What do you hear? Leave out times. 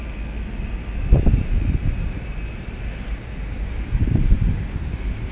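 Wind buffeting the microphone of a handheld phone: a steady low rumble.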